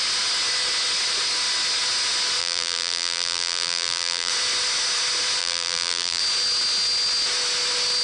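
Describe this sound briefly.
INGCO trim router working as the spindle of a homemade CNC router, running at full speed with a steady high whine while its small bit mills a groove into a grey plastic sheet.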